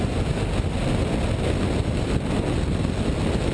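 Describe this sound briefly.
Airflow rushing steadily over the microphone of a camera mounted on a hang glider's wing in flight: a loud, even noise, heaviest in the low range.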